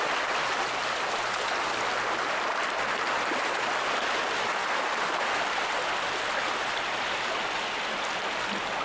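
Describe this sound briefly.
Small sea waves washing onto a rocky shore: a soft rushing hiss that swells and fades several times.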